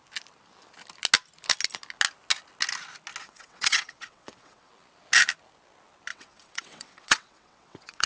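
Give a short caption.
Hiking boots stomping and trampling toy model cars on concrete: irregular sharp cracks and thuds as the models break, with a few longer crunching grinds.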